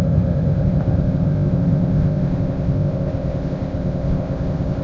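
Automatic car wash machine working over the car, heard from inside the cabin: a steady rumble of the rotating brushes and water on the body, with a faint steady hum from the machine.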